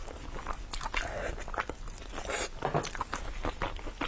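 Close-miked eating of braised lamb rib meat: biting and chewing, heard as a run of irregular sharp mouth clicks and short crackles.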